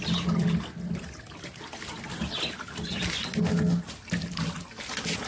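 Labrador puppy grunting and whining in short low bursts, loudest about half a second in and again near four seconds in, while water from a hose trickles over its wet coat.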